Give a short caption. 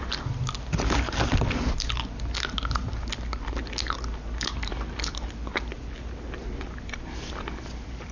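Close-miked chewing of sour gummy worm candy.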